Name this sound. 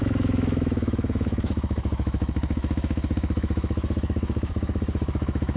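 ATV engine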